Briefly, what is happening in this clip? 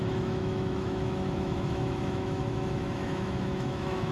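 Hyena 700 self-propelled silage harvester and a Deutz-Fahr tractor running together under load while harvesting: a loud, steady engine drone with a strong hum.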